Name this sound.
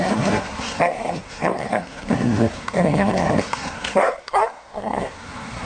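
dog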